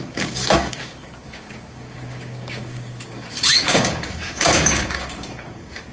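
An interior wooden door is handled and pushed open. A few light clicks come first, then two louder swishing knocks about three and a half and four and a half seconds in.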